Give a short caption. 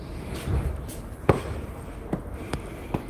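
Footsteps on stone steps: a few sharp knocks.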